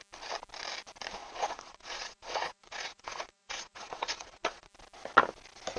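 Scissors cutting through printed paper: a quick run of short snips, about three a second, with one louder stroke near the end.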